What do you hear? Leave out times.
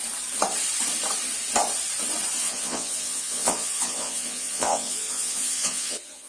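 Boiled black chickpeas sizzling in a steel pan with chopped onion and tomato while a slotted steel spoon stirs them, knocking and scraping against the pan.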